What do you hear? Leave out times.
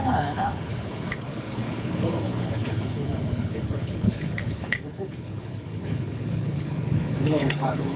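Motorcycle clutch plates, steel and friction discs, clinking lightly against each other as they are handled and stacked onto the clutch hub: a few scattered metallic clicks over a steady low hum.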